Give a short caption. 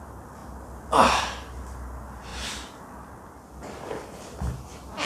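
A man's heavy, noisy breaths and exhalations.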